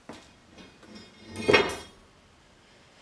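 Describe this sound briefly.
Handling noises at a workbench as a plastic quart bottle of motor oil and a centrifugal clutch are picked up, moved and set down.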